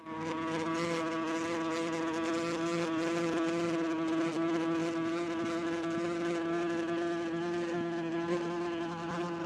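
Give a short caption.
A steady buzzing drone held at one pitch, rich in overtones with a hiss on top.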